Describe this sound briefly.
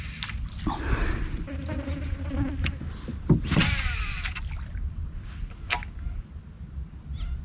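Fishing rod and spinning reel being cast and wound in from a kayak: two whirring sweeps and a few sharp clicks.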